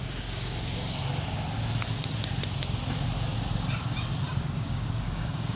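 Steady low rumbling outdoor background noise, with a quick run of about five short, sharp ticks around two seconds in.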